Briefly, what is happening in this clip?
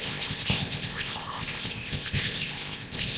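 Kitchen faucet running into a stainless steel sink while small metal parts are rinsed under the stream, with a few light clinks.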